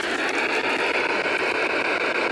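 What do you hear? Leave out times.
Static hiss from a ghost-hunting radio sweep device, with faint gliding tones as it scans.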